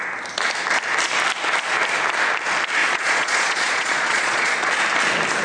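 Audience applauding: many hands clapping, breaking out suddenly at the start and keeping up steadily.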